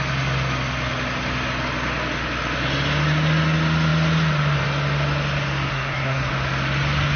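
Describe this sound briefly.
An M1088 MTV tractor truck's diesel engine running as the truck drives slowly past. The engine's pitch steps up and down a few times as the revs change.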